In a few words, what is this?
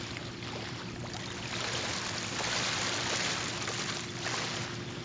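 waves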